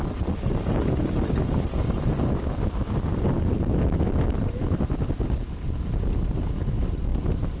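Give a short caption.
Kawasaki Ninja 250R motorcycle's parallel-twin engine droning under light throttle while riding uphill on the highway, mixed with steady wind rush on the microphone.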